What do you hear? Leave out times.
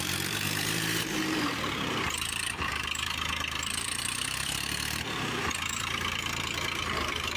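Diesel tractor engines running at a steady pitch, pulling against each other in a tractor tug-of-war.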